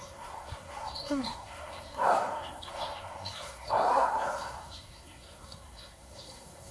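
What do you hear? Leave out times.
Backyard chickens clucking and crowing, mixed with rustling leaves and a couple of sharp clicks as calamansi branches are snipped with scissors.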